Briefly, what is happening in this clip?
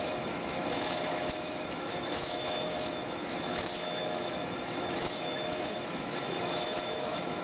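Heavy-duty face lathe turning a large metal rotor shaft, its cutting tool taking a cut across the flange face: a steady mechanical machining noise with a few faint steady whines and light crackling over it.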